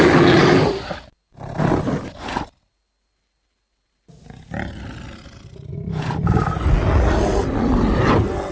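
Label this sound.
bear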